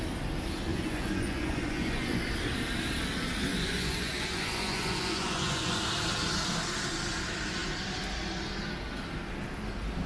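Street background noise with an unseen vehicle passing. Its hiss builds to a peak about halfway through and then fades away.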